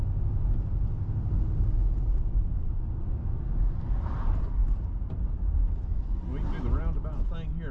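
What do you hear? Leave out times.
Car cabin noise while driving: a steady low rumble of engine and tyres on the road.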